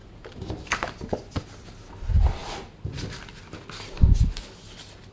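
Paper and packaging from the kit's box being handled: scattered light rustles and clicks, with two soft thumps about two and four seconds in.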